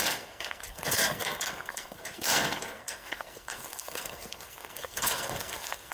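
Young wild boar caught in a steel-mesh box trap, giving four sharp, breathy huffs a second or more apart, the loudest at the start and about two seconds in. A brief thin ping comes near the end.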